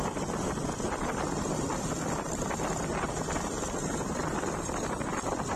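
Motorcycle riding along at a steady pace: wind buffeting the microphone over the engine's running drone, with no change through the stretch.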